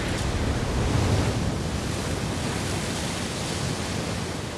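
Heavy surf: waves crashing and water rushing, a dense roar with deep rumble that swells about a second in and eases slightly toward the end.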